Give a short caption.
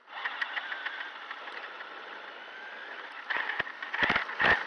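Onboard sound of a Traxxas Sledge RC monster truck driving over pavement: the brushless electric motor and drivetrain whine while the tyres rumble, and the chassis and camera mount clatter and knock over bumps. It stops briefly a couple of times, going nearly quiet before pulling away again.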